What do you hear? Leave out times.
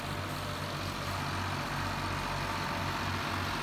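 Ford tractors' diesel engines running steadily under heavy load as one tractor tows the other, which is hauling a loaded fodder trolley, by a chain across soft ground.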